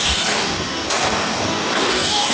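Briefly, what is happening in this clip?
Pneumatic clamshell denester cycling.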